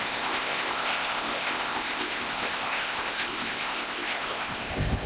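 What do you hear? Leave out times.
Nunobiki Ontaki waterfall running thin at low flow, falling into its plunge pool.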